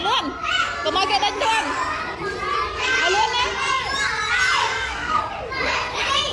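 Many young children's voices at once, talking and calling out over one another without a break.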